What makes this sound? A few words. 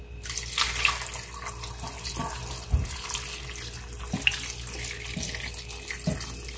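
pouring liquid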